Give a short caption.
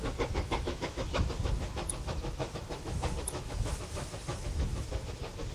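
Two QJ-class 2-10-2 steam locomotives double-heading a freight up a steep grade, working hard, heard from far off as a steady rapid chuffing of exhaust over a low rumble.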